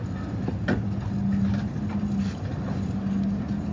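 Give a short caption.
Strong wind buffeting the microphone in a fluctuating low rumble, over a steady engine-like hum that comes and goes.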